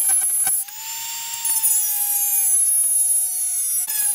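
Handheld rotary tool spinning a small disc at high speed: a steady high whine. Its pitch rises about a second in, then sinks slowly, and rises again near the end, with a few light clicks near the start.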